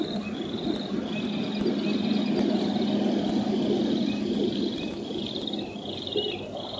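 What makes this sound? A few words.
frogs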